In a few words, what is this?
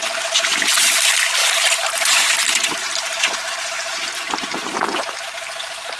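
fish splashing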